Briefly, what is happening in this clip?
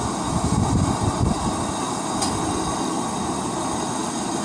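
A train running on the track, its rumble growing steadily louder.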